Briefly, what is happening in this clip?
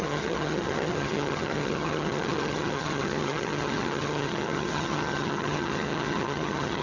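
R68 New York City subway train pulling out of an underground station: rail and wheel noise throughout, with the traction motors' whine rising in pitch as it gathers speed.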